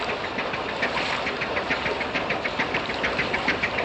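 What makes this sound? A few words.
boat engine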